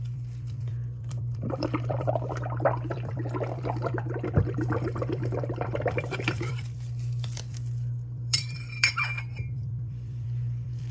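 A metal spoon stirring and clinking in a cup of dish-soap mixture for several seconds, then a few sharp taps against the rim, about eight seconds in. A steady low hum runs underneath.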